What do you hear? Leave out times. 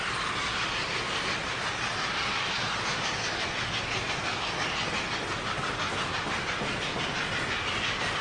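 Loaded coal hopper cars rolling past, their wheels clicking over rail joints. Behind them, the exhaust and steam of N&W 1218, a 2-6-6-4 articulated steam locomotive working hard at the head of the train, fades steadily into the distance.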